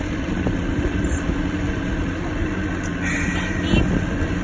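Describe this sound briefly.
Motorboat engine running steadily as the boat cruises, a constant low rumble.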